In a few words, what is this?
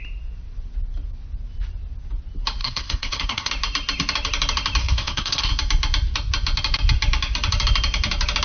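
winch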